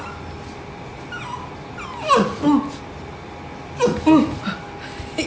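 West Highland White Terrier whining and yipping in excited greeting, in two short bouts of high calls that fall in pitch, about one and a half and three and a half seconds in.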